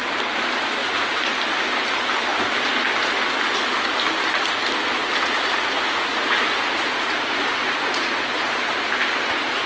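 A steady, even hiss like rain falling on a surface, dotted with faint scattered light ticks.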